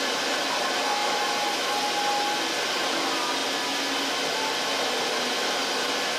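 Greenheat Airmax forced-draught boiler running: the combustion-air blower and the fan-fed flame over the burner make a loud, steady rushing noise.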